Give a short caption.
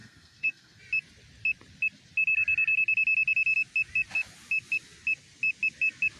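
ANENG SZ08 multimeter's non-contact voltage (NCV) buzzer sounding a steady high beep as the meter is swept along a live cable.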